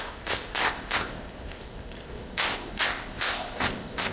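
Group body percussion by a line of kneeling dancers: sharp claps and slaps struck together in unison. About eight strokes come in two bunches, with a pause of a second or so in the middle.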